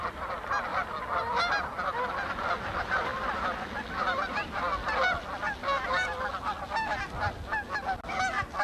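A large flock of geese honking, with many calls overlapping in a continuous chorus.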